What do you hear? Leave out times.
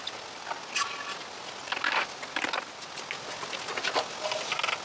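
Scattered small clicks, scrapes and short scratchy bursts of plastic handling as a hand suction syringe is worked in a small petrol engine's fuel tank to draw out old fuel.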